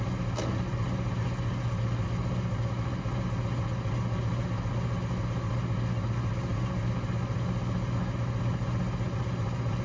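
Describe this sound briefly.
Buick Regal's V6 engine idling steadily.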